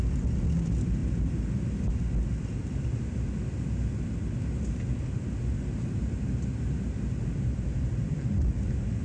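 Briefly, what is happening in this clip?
Airliner's jet engines at takeoff power, heard inside the passenger cabin, over a deep rumble from the takeoff roll.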